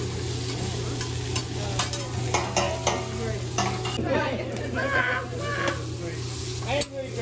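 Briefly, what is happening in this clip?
Vegetables sizzling on a hot steel teppanyaki griddle, with the chef's metal spatulas clicking and scraping against the griddle top.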